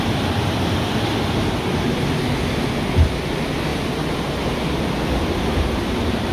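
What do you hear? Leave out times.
Steady rush of a rocky mountain stream tumbling over cascades.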